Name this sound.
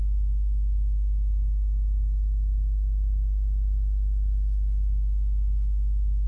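drone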